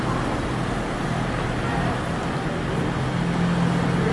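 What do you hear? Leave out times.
City street traffic: a steady low engine hum over the continuous noise of passing road traffic.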